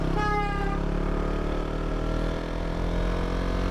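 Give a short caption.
KTM motorcycle engine running while riding.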